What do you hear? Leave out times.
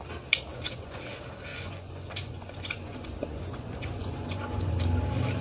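Close-up eating sounds: chewing a mouthful and fingers mixing rice with curry on a steel plate, heard as many sharp, irregular clicks.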